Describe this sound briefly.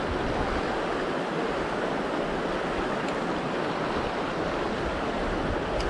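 Rushing mountain stream.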